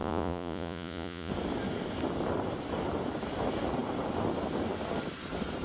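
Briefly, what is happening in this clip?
Steam tank locomotive letting off steam.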